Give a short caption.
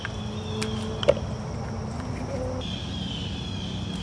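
Summer outdoor ambience: a steady high-pitched insect drone with a repeating pattern of short chirps.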